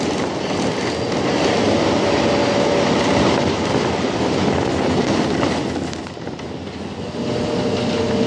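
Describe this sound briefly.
Budapest line 2 tram running, heard from inside the car: a steady rumble of steel wheels on rails with faint drawn-out wheel squeal at times.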